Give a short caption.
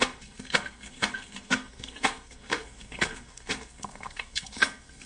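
Close-miked chewing of raw oysters and sea grapes: fast runs of small wet clicks and pops as the sea grape beads burst in the mouth, with slurpy mouth sounds.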